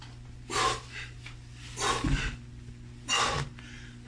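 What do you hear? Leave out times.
A man breathing hard from exertion while pressing kettlebells on an incline bench.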